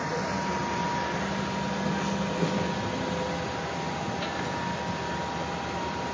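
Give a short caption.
Hitachi EX200 excavator's diesel engine running steadily under working load, with a thin steady whine over it as the boom lifts and swings the bucket.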